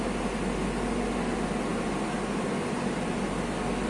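Steady hum of a Madrid Metro train standing at an underground platform, its onboard equipment running, with a constant low tone and no change in level.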